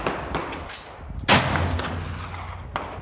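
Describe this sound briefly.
Irregular gunfire from several guns on a shooting range, many shots throughout with a few much louder, close ones, among them a shot from a Martini-Henry single-shot black-powder rifle.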